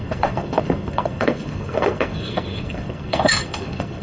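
Metal spoons scraping and tapping against plastic ice cream tubs: a scatter of light, irregular clicks, with one louder clink a little before the end.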